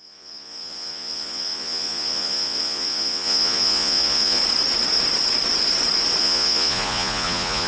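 Crickets chirping in a steady, continuous high chorus, fading in from silence over the first couple of seconds. A low rushing sound joins near the end.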